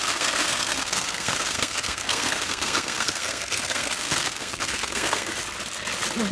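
Aluminium foil crinkling and crackling without a break as hands fold and press it around a whole cow's leg.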